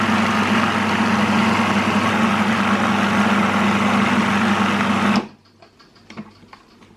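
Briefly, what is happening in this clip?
Food processor motor running steadily, its blade churning ground hazelnuts into nut butter.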